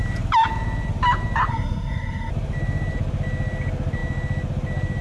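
Three loud animal calls in quick succession, the first the loudest, each sliding down in pitch. Under them runs a low steady rumble, with a high beep repeating a little under one and a half times a second.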